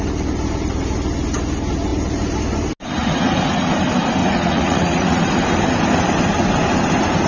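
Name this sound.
thresher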